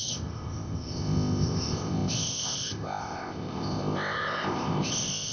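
Young barn owl hissing: three harsh, breathy hisses about half a second long, about two and a half seconds apart, the begging and defensive call of a downy owlet.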